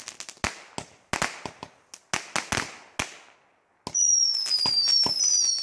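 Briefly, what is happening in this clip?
Black Cat consumer fireworks going off: a dense hissing crackle full of sharp pops, thinning to scattered cracks.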